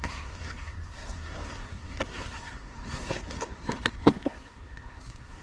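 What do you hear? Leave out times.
Camping gear being handled and packed: fabric pouches and a canvas rucksack rustling, with irregular small knocks and clicks as items are moved, over a steady low rumble.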